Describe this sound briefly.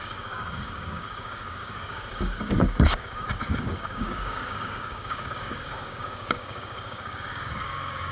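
Yamaha R15 V3's single-cylinder engine running steadily at low speed, heard from the rider's seat.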